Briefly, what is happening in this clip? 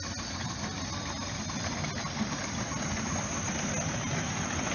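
Miniature live-steam locomotive running past, a steady high hiss with its working noise, growing louder as it draws near.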